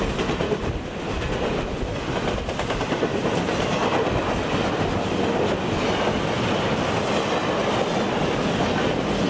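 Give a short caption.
Double-stack intermodal container train rolling past: steady wheel-on-rail noise with the clickety-clack of the well cars' wheels.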